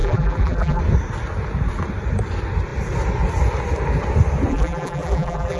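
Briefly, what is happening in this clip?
Wind rumbling over the microphone.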